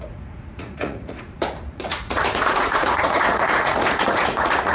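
A small audience applauding: a few scattered claps about a second in, swelling into full applause from about two seconds in.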